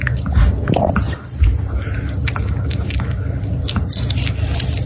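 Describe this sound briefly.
Small dog gnawing and chewing on a treat: faint, irregular crunching and clicking.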